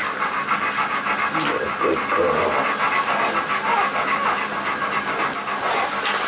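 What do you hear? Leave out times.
A dog panting, faint and steady.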